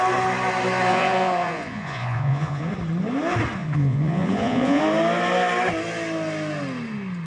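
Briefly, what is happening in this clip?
Porsche 911 race car's flat-six engine revving hard, its note swinging up and down several times as the car is thrown through tight turns.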